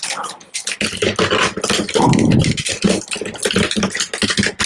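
Hard plastic parts of a 2001 Robots in Disguise Optimus Prime transforming toy clicking and rattling as they are handled, its chest pegs being pushed into their holes. A dense, irregular run of clicks with a few duller knocks.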